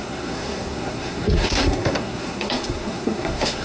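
Plastic sink drain pipes clicking and knocking as they are pushed together and a beveled slip-joint fitting is worked into its seat, in a few light taps with the loudest cluster about one and a half seconds in.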